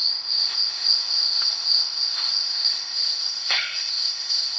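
A cricket chirping in a steady, fast pulsing trill. About three and a half seconds in there is one sharp knock as a metal engine part is handled on the steel table.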